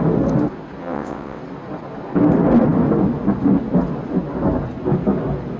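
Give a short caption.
Thunder rumbling in two rolls.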